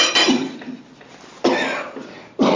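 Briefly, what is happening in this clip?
Elderly man coughing hard in a fit of repeated coughs that come in several bouts; a very strong cough.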